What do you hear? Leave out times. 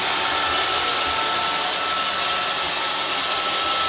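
iRobot Roomba 532 robot vacuum running.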